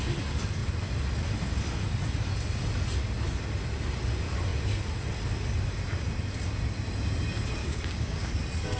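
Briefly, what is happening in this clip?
Cars of a loaded rail train rolling past with a steady low rumble.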